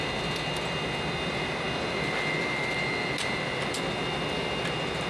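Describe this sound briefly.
Factory machinery running with a steady hum and a thin high whine, broken by scattered metallic clicks and clinks of a coiled steel band saw blade being handled on a cut-to-length machine's turntable.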